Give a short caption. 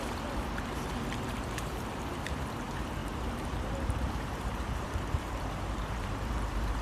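Meltwater running and trickling through a drainage ditch and culvert, a steady flowing sound.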